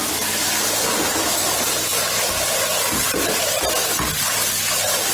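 Kitchen tap running into a sink as plates are rinsed, a steady rush of water, with a couple of knocks from the dishes and washing-up bowl about three and four seconds in.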